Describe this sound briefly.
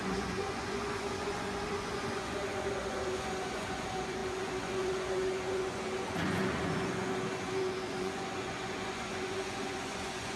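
C purlin roll forming machine running with a steady hum and a constant tone.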